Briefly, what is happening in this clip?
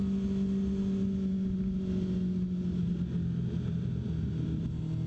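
Honda CBR600's inline-four engine running at highway cruising speed, heard from on the bike.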